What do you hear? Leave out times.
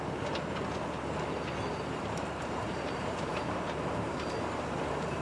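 SM2 snow-removal train running on the track: a steady mechanical noise with scattered sharp clicks.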